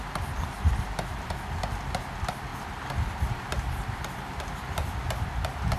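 Pen stylus writing on a tablet screen: a run of small, irregular taps and clicks, a few a second, over a low rumble.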